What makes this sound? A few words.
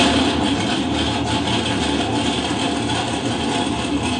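truck engine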